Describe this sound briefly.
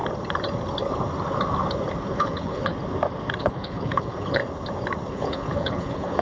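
Wind buffeting a GoPro's microphone on a moving Citi Bike, mixed with a steady run of small rattles and clicks from the bike as it rolls over the road.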